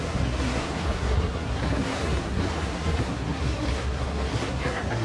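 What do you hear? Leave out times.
A boat underway: wind buffeting the microphone in uneven gusts and water rushing past the hull, over a steady low rumble.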